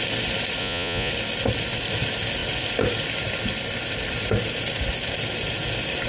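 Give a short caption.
Diced onion frying in margarine in an electric multi-cooker pot: a steady sizzle while it is stirred.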